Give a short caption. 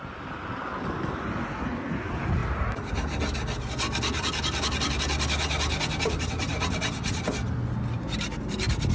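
A Workpro flexible putty scraper scraping stickers and grime off a payphone's metal face in quick, rapid strokes, along with a cloth rubbing the surface.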